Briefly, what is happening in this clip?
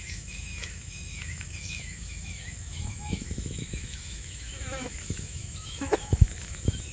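Outdoor garden ambience: a steady high-pitched insect drone, with short falling bird chirps scattered throughout over a low background rumble.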